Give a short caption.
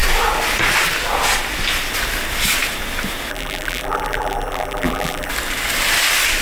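Metal seat swivel base and mounting frame being handled and fitted: scattered clunks, clicks and scrapes of metal parts.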